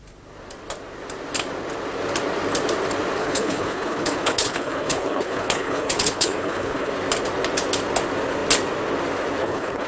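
Factory assembly-room din: a steady hum with irregular sharp clicks and clacks of parts and hand tools at the work benches. The loudest clack comes about eight and a half seconds in.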